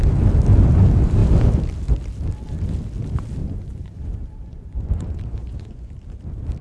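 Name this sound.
wind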